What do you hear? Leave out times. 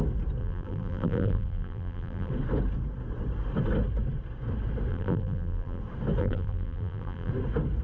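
Sculling boat being rowed.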